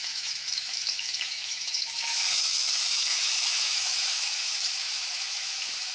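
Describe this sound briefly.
Hot oil sizzling in a steel pot.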